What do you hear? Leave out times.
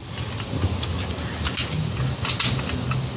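Irregular sharp metallic clicks and ticks of a socket wrench being ratcheted and handled as a front-hub axle nut is run back on, some clicks coming in quick runs.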